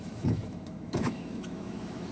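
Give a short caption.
Road and engine noise inside a moving car's cabin.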